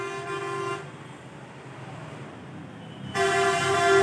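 Electric vehicle horn sounding in long, steady blasts. It cuts off about a second in and sounds again, louder, a little over three seconds in.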